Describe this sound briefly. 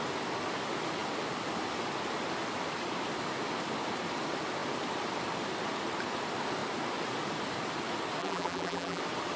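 Waterfall rushing, a steady even roar of falling water that does not change.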